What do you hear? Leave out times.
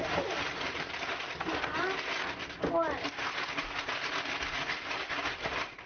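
Plastic bags of frozen food rustling and crinkling as they are handled and packed into a refrigerator's freezer drawer, with a few brief voice sounds.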